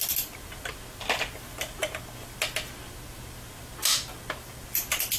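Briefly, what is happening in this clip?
Torque wrench clicking as the intake manifold bolts of a Subaru EJ253 flat-four are tightened to spec: short runs of ratchet clicks and sharp single clicks, spaced unevenly. A steady low hum runs underneath.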